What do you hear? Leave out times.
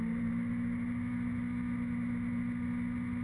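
Motorcycle engine heard onboard at high revs on a racetrack, its pitch rising and falling slowly through the corners.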